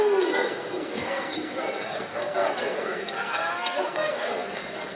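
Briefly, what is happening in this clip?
Basketball game in a gym: the ball dribbling and bouncing on the hardwood court, with players' and crowd voices calling out.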